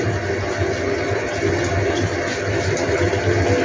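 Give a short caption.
Braising sauce simmering in a stainless steel wok of fried tofu, chicken and shimeji mushrooms, a steady bubbling hiss.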